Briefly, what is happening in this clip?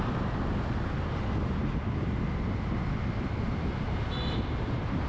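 Busy road traffic, mostly motorbikes, as a steady low rumble.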